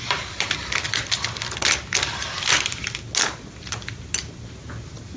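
Paper bag crinkling and rustling in irregular sharp crackles as a hand rummages in it, the loudest crackle about two and a half seconds in.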